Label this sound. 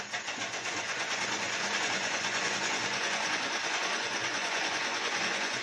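engine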